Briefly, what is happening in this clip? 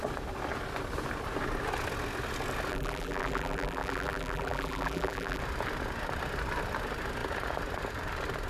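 Fat bike being ridden: tyres rolling over pavement and gravel, with scattered rattles and clicks from the bike and a low wind rumble on the microphone.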